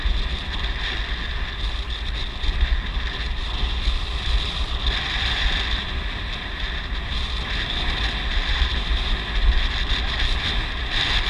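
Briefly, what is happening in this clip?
Wind buffeting the microphone on a moving ride, a steady low rumble, over a continuous high-pitched shrill sound that swells and fades.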